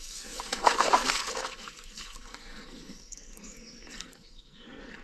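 Hooked fish splashing and thrashing at the water's surface close to the bank, with the loudest splash about half a second in and smaller sloshing after.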